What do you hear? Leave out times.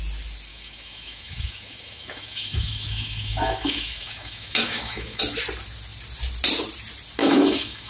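A metal utensil stirring in a metal cooking pot, clanking sharply against it at irregular intervals.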